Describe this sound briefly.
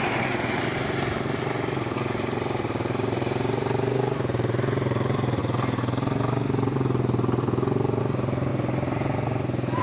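Diesel engines of heavily loaded log trucks, a Hino among them, running steadily as they drive past on a dirt road.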